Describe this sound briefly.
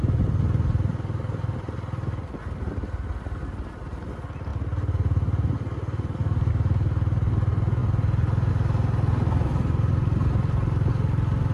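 Motorbike running along a road, its engine droning under a heavy low rumble of wind and road noise that swells and dips.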